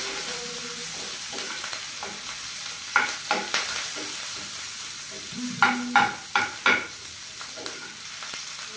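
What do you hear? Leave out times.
Sliced onions frying in hot oil in a black pan, sizzling steadily.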